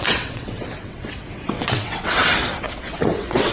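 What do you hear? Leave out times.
Unboxing sounds: a utility knife cutting packing tape on a cardboard box, cardboard flaps and packaging being handled, and later a zipper on a fabric carrying case pulled open and paper rustling. It comes as a series of separate short scrapes, rips and knocks.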